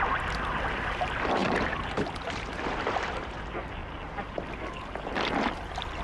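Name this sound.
water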